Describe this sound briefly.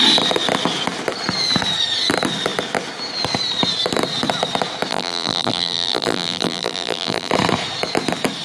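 Fireworks display: a dense, uneven run of bangs and crackling bursts from aerial shells.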